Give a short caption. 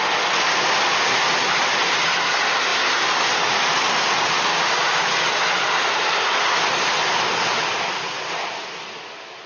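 Seibu 30000 series electric multiple-unit train passing close by at speed, with loud steady wheel-on-rail running noise.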